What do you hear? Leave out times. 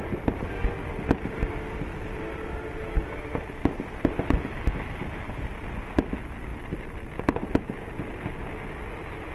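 Aerial fireworks going off: scattered sharp bangs and crackles.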